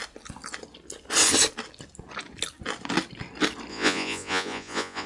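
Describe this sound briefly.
Close-up eating sounds of kimchi-wrapped spicy noodles: wet chewing, smacking and crunching of kimchi cabbage.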